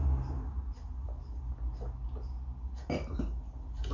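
A man drinking beer from a glass: a few faint swallowing sounds, then a short, sharper mouth or breath sound about three seconds in as he finishes the sip.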